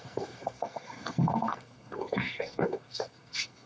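Magic: The Gathering trading cards being sorted and laid out on a playmat: faint scattered rustles, slides and soft taps, with a couple of brief crisper card sounds near the end. A few quiet murmured voice sounds in between.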